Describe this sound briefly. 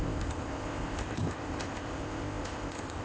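Scattered light clicks from a computer mouse and keyboard, some close together, over a steady faint electrical hum.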